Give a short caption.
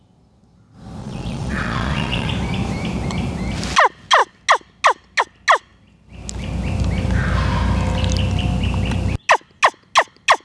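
Wild turkey calling.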